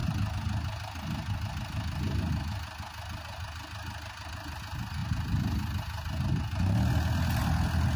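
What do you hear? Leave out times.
Mahindra Arjun tractor diesel engines running with a steady low hum.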